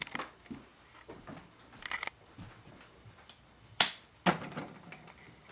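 Irregular sharp clicks and knocks in a small room. The loudest is a sharp crack about three and a half seconds in, followed half a second later by a lower thud.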